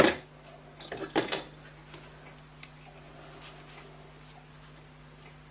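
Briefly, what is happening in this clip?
Small metal watchmaker's tools and watch parts being handled on the bench.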